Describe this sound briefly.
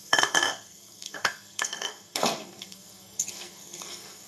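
Metal ladle clinking and scraping against an aluminium kadai as peanuts are stirred and fried in hot oil, a dozen or so irregular clinks over a light sizzle.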